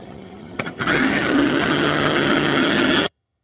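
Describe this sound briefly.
Electric food chopper motor running steadily.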